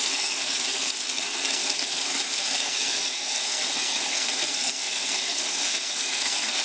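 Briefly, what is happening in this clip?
Coin counting machine running through a load of quarters: a steady, dense rattle of coins with a faint motor hum beneath it.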